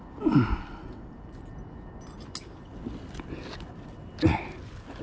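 A person walking through woodland: scattered footsteps and rustling, with a short vocal sound falling in pitch about half a second in, a sharp click near the middle and another short vocal sound near the end.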